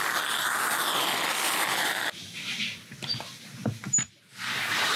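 Steady hiss of a running shower. About two seconds in it drops to a quieter stretch with a few small clicks, and the hiss comes back near the end.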